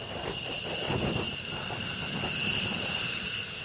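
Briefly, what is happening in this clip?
F-15E Strike Eagle jets taxiing on their twin Pratt & Whitney F100 turbofans: a steady high-pitched turbine whine over a rumbling jet noise.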